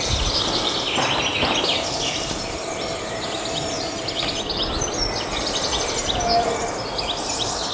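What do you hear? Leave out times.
Wild songbirds singing and chirping, with quick trills and short rising and falling notes, heard over a faint steady outdoor background.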